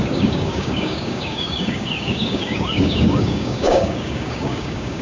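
Small birds chirping in quick short calls over a low rumbling background, with one sharp strike about four seconds in.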